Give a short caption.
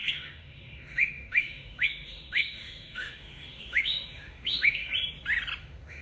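Red-whiskered bulbul singing.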